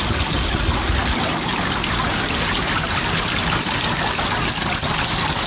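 Steady trickling, splashing water, with wind buffeting the microphone in the first second or so.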